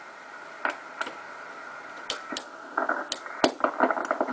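Rotary band switch of a Drake TR-7 transceiver clicking through its detents, several separate clicks over a faint steady hiss. About three seconds in, choppy receiver audio comes up from the radio's speaker as a station is tuned in.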